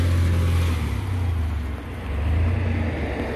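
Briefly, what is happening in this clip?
Chevrolet Colorado ZR2 pickup's engine pulling steadily under load up a dirt hill, growing louder as it approaches.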